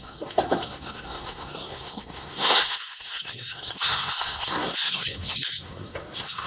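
Silicone spatula stirring thick tomato sauce in a stainless steel saucepan: wet squelching and scraping against the pan, with louder strokes about two and a half seconds in and near the end.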